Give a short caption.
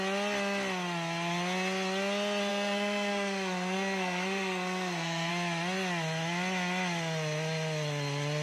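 Two-stroke chainsaw running near full throttle as it cuts through a mahogany trunk, its pitch dipping again and again as the chain bogs down in the wood.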